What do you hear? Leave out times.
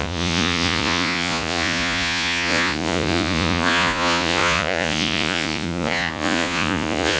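Motocross bike engines revving and running, their pitch rising and falling over and over.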